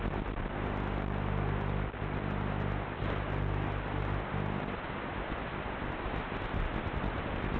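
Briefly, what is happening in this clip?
Racing quadcopter's brushless motors and propellers buzzing steadily over a hiss, dropping briefly a few times as the throttle eases.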